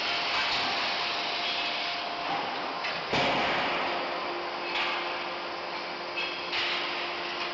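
Loud, steady machinery noise of a forging shop, a dense hum with a faint steady tone, jumping suddenly louder about three seconds in.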